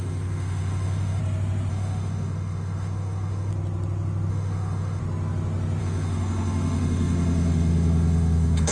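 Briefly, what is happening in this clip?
Ford Raptor R's supercharged 5.2-litre V8 idling steadily after a cold start.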